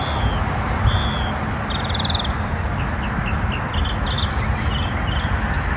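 Birds calling in short, irregular chirps over a steady low rumble.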